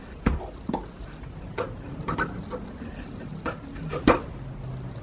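A series of irregularly spaced sharp clicks and taps, about a dozen, the loudest a little after four seconds in, with a faint low hum coming in near the end.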